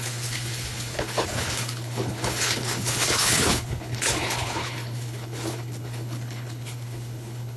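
Small hard objects being handled: irregular light clicks and rattles, the loudest a few seconds in, over a steady low hum.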